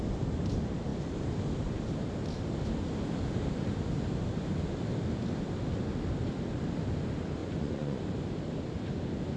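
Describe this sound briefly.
Ocean surf breaking on a rocky beach, a steady rush of waves, with wind rumbling on the microphone.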